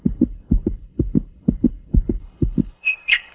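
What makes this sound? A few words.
chirps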